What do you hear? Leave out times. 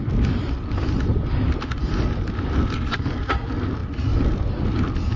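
Steady rush of wind over a handlebar-mounted camera and tyre noise from a road bike riding along a tarmac lane, with a few sharp ticks.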